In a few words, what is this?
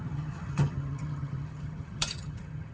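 rumble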